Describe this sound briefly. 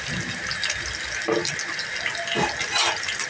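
Sliced onion and whole cumin seeds sizzling in hot oil in a frying pan.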